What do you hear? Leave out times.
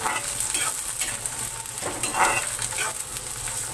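Sliced onions sizzling in hot mustard oil in a metal kadhai, stirred with a steel spatula that scrapes against the pan several times.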